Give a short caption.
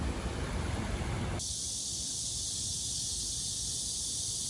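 A swollen, muddy stream rushing fast over a paved edge.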